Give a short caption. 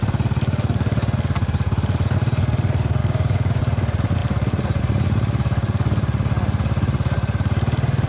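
Small motorcycle engine running steadily while riding a dirt rice-field path, as used by the ojek sawah that haul harvested rice.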